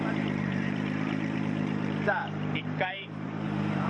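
Nissan GT-R drift car's engine idling steadily, with voices over it.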